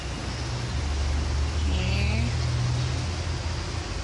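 Low, steady rumble of a car engine running, swelling louder from about one to three seconds in.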